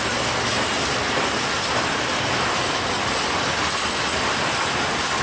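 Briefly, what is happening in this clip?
Siemens Vectron electric locomotive pulling away from a standstill.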